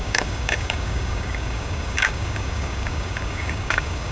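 A few sharp clicks and taps, the loudest a little over two seconds in, over a low steady rumble: handling noise as the camera is moved inside a fabric hunting blind.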